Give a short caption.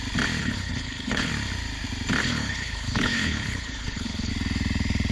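A 2005 Suzuki DRZ400SM's single-cylinder four-stroke engine, just fitted with a rebuilt FCR39 carburettor and FMF Powercore 2 muffler, idling.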